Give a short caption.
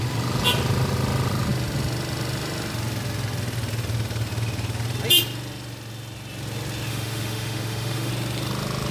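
Cars and motorcycles passing at slow speed in a convoy, their engines making a steady low hum. A few short sharp sounds stand out.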